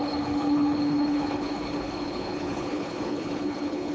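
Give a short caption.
Motor-driven instant rice grinder running steadily under load, grinding rice into idli/dosa batter, with a constant hum over a steady grinding noise.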